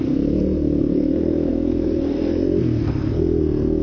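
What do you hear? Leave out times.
Yamaha Raptor 700 quad's single-cylinder four-stroke engine running as it is ridden, its pitch rising and falling with the throttle.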